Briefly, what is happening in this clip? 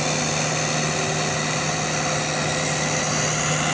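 Zoom Boom 10056 telehandler's diesel engine running steadily under load, with a high hydraulic whine as the boom raises and extends.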